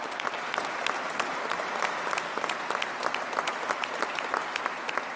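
A small crowd applauding, with many individual hand claps standing out sharply, easing off slightly near the end.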